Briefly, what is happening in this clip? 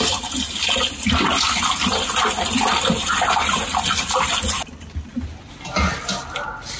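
Kitchen tap running into a stainless-steel sink, with leaves being handled under it.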